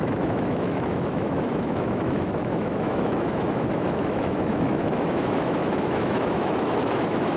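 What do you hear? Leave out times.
Steady rushing noise of a motor launch running alongside a single scull, mixed with wind on the microphone.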